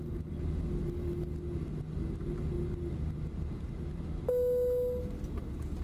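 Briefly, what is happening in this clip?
Steady low drone inside the cabin of a Boeing 737-400 standing at the gate.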